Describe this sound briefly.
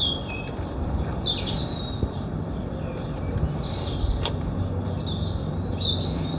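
Small birds chirping repeatedly, short downward-sweeping calls, over a steady low background rumble.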